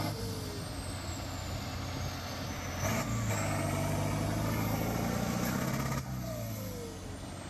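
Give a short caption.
Truck-trial prototype's diesel engine revving hard again and again under load.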